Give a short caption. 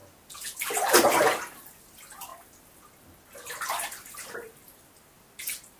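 Water splashing in a bathtub as a person moves about in it.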